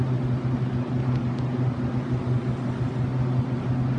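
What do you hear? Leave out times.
Taiwan Railways EMU800 electric train with a steady low electrical hum while standing.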